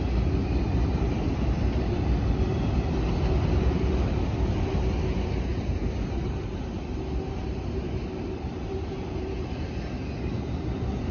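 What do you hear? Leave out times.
A freight train of enclosed autorack cars rolling steadily past, its wheels running over the rails in a continuous rumble.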